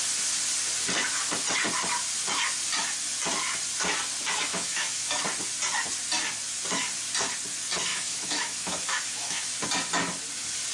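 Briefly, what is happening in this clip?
Julienned leeks and carrots and bay scallops frying in oil in sauté pans: a steady sizzle.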